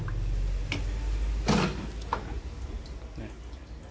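Dish rack of a Panasonic NP-TR6 dishwasher being pulled out and handled: a few clicks and knocks from the rack, the loudest a little under two seconds in, over a low rumble.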